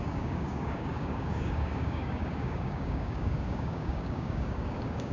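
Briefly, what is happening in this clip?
Steady city street noise: distant traffic, with wind rumbling on the phone's microphone.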